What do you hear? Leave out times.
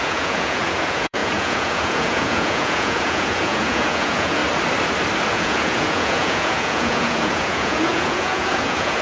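Steady rain falling, a continuous even hiss.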